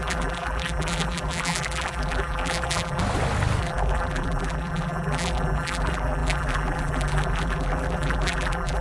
Bahnhofstraße, Bad Berka, Deutschland - Flight Over Stream - Binaural
*Binaural - Please wear headpones.
Flight over a stream in a small city in Germany called Bad Berka..
In the sound: Helicopter engine appearing in the left channel and disappearing in the right channel. Gentle splashes and laps of the stream serve as baseline of the soundscape.
A car engine passes by in the left channel.
Gear: LOM MikroUsi Pro built into binaural encoder and paired with ZOOM F4 Field Recorder.
Thüringen, Deutschland, 6 May 2021, 00:08